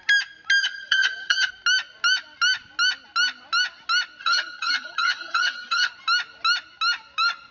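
Red-legged seriema calling: a long, even series of loud yelping notes, about two and a half a second, sliding slowly a little lower in pitch.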